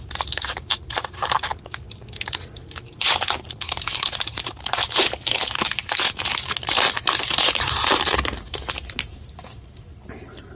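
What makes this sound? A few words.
foil wrapper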